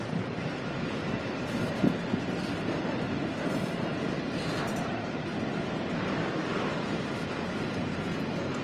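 Freight cars of a manifest train rolling past: a steady rumble of steel wheels on rail, with two sharp knocks close together about two seconds in.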